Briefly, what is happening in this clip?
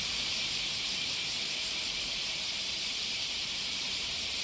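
Steady, high-pitched drone of an insect chorus.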